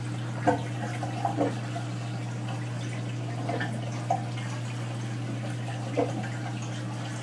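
Aquarium filter running: faint trickling and gurgling water over a steady low hum, with a few short louder gurgles now and then.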